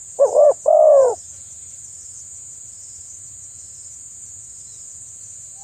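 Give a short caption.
Spotted dove cooing.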